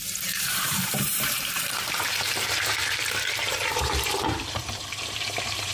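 Hot oil sizzling loudly in a stainless steel frying pan as a whole flattened chicken fries in it. About four and a half seconds in, a glass lid knocks onto the pan, and the sizzle goes on more quietly under it.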